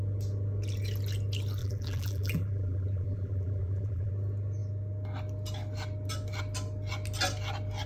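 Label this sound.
whisk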